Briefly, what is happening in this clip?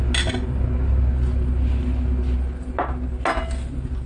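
Dinner plates being lifted and set down on a table, giving several sharp clinks and knocks, with a low steady hum underneath.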